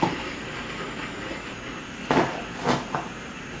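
Hand-held trigger spray bottle spritzing water onto wet watercolour paper so the paint runs: a few short hissing squirts, one at the start and a few more about two to three seconds later.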